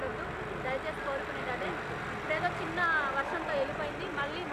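Speech: a woman talking in Telugu, over steady background noise.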